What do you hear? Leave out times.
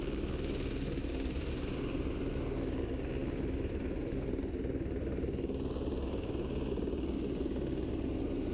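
Helicopter engine and rotor running steadily, a loud unbroken drone.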